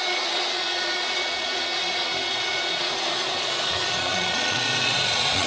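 The router spindle of a homebuilt CNC router running at speed and cutting into a wood sheet. It is a steady whine with a hiss of cutting that holds level throughout.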